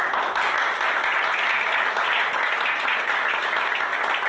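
An audience applauding, a steady patter of many hands clapping together.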